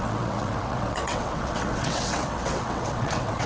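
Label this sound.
computer mouse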